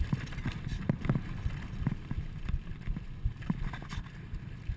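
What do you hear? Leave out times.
A Trek Fuel EX full-suspension mountain bike rolling fast over a dirt trail: a steady low rumble from the tyres and the rushing air, with scattered sharp clicks and knocks as the bike rattles over bumps.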